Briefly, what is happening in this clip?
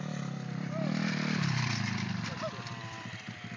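Small Honda 50 pit bike's single-cylinder four-stroke engine revving.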